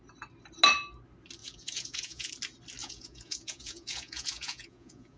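A sharp clink, then a louder ringing clink of dishes about a second in, followed by about three seconds of rustling handling noise while food is being prepared.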